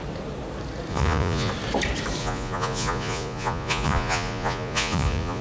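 Table tennis ball clicks: one sharp, loud click about a second in, then a few fainter taps, over low hall ambience.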